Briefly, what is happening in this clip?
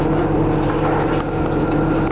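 City transit bus engine and drivetrain heard from inside the moving bus.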